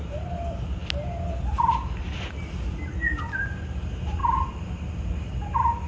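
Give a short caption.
Birds calling.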